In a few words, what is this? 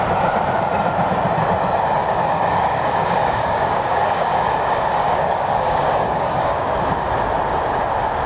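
steam train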